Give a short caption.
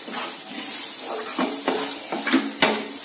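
A wooden spatula stirring and scraping thick onion-tomato masala in a non-stick kadai, with irregular knocks of the spatula against the pan over a soft sizzle.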